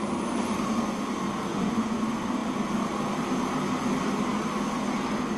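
Steady machine hum with a rushing, air-like noise over it, holding an even level.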